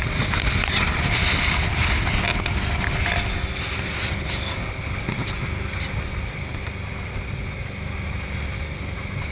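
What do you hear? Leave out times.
Speedboat out on the water.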